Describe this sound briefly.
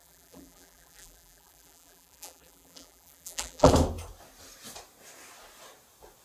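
Handling noises.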